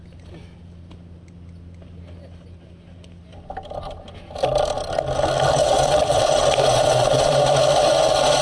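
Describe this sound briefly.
A few sharp clicks.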